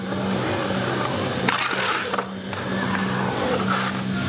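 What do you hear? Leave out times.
Skateboard rolling and carving around a concrete bowl: continuous wheel noise on the concrete with sharp clacks and scrapes scattered throughout as the board hits the coping and lands.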